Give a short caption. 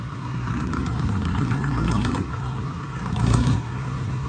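Vehicle engine running steadily.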